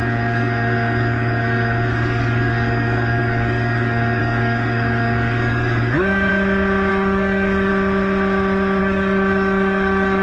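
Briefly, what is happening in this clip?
Skywalker 1680 RC plane's electric motor and propeller running steadily in flight, heard from on board, with wind noise rumbling underneath.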